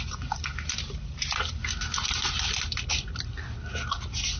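Chewing and biting soft mochi: a run of sharp mouth clicks and smacks, densest about halfway through.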